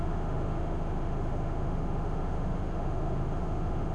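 A vehicle engine idling: a steady low hum that does not change.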